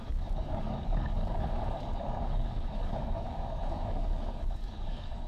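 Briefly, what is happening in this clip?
Loud wind buffeting a camera microphone on a windsurf rig sailing fast, mixed with water rushing and slapping under the board over choppy water.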